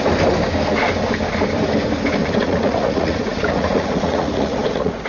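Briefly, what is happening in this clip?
Water bubbling in a Mia Lounge Junior hookah's base as a long draw is pulled through the hose.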